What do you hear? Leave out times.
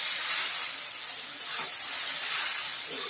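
Noodles sizzling in a hot wok as they are stir-fried and tossed with a metal spatula.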